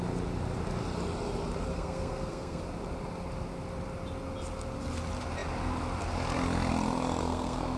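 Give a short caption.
Roadside motor traffic.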